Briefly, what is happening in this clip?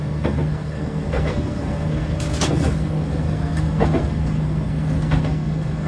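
Electric train running steadily on the JR Wakayama Line, heard from just behind the driver's cab.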